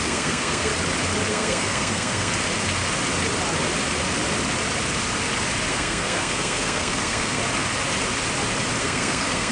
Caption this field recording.
(( rénovation de la place Royale terminée )), Fontaine représentant la Loire Majestueuse entourée de ses 4 confluents. Fontaine réalisée par Daniel Ducommun de Locle, Guillaume Grootaërs et Simon Voruz en 1865.